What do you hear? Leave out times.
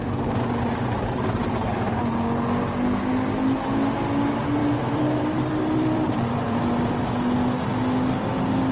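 Stage-2 tuned Audi RS3 8P's 2.5-litre TFSI turbocharged inline five-cylinder, heard from inside the cabin under acceleration.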